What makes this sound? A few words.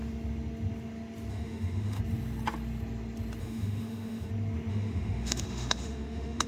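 hum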